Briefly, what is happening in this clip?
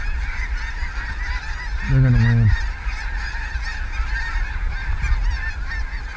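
A large flock of snow geese calling overhead.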